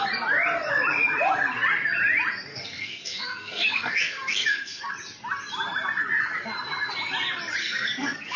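Several caged white-rumped shamas (murai batu) singing at once in a contest round: a dense, unbroken overlap of rapid whistled phrases and sweeping chirps.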